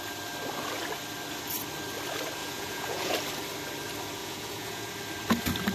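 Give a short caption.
Water pump draining the pond, running steadily with a constant whine over the sound of moving water.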